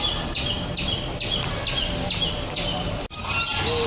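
A bird calling over and over, about two short downward-sliding notes a second, against steady outdoor background noise. The calls break off suddenly about three seconds in, and other fainter bird chirps follow.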